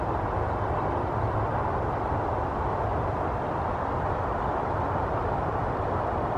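Steady, unbroken rumble of distant road traffic.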